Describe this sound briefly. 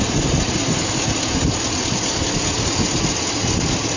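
2006 Chevrolet Silverado 2500's 6.0-litre Vortec V8 idling steadily, heard close up under the open hood, running smooth.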